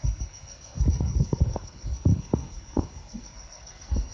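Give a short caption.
A cricket chirping steadily in a rapid, even, high-pitched pulse, with scattered low thumps and rustles from the phone being handled.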